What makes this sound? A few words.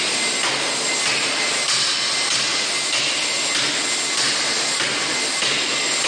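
forging hammer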